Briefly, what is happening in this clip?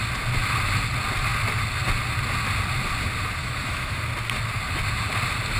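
Water rushing under a windsurf board planing at speed, with wind buffeting the camera's microphone: a steady rushing noise.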